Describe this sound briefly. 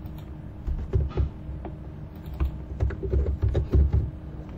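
Computer keyboard typing: irregular keystrokes in short runs, with brief pauses between.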